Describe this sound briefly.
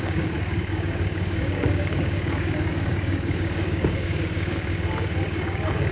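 A steady low engine hum, unchanging throughout.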